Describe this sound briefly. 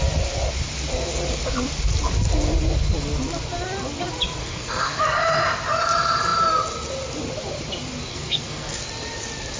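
Free-range chickens.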